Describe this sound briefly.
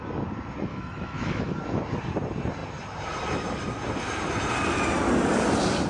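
Twin-engine jet airliner on final approach passing low overhead.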